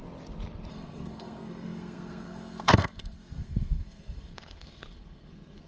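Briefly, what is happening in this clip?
Mud-caked toy vehicles knocking against a plastic tub and the other toys in it as they are put in: a few sharp knocks.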